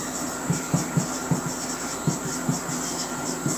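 Marker pen writing on a whiteboard: a series of faint, short strokes in irregular succession.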